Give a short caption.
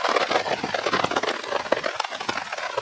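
Steady rain falling, a dense even patter with no let-up.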